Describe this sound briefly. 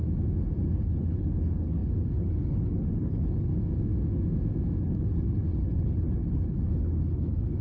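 Steady low rumble of a jet airliner's engines and rushing air heard inside the passenger cabin.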